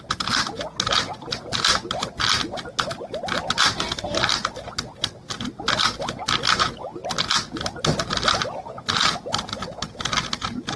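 Plastic Rubik's Cube layers being twisted over and over, each turn a short clicking rasp, about two turns a second.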